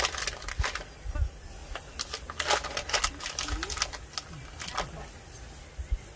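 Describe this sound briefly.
A white chocolate wrapper crinkling in the hands as soft chocolate is broken up and crumbled out of it. Irregular crackles come thick and fast.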